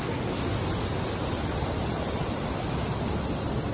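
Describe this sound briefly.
River water rushing through white-water rapids, a loud steady rush with no breaks.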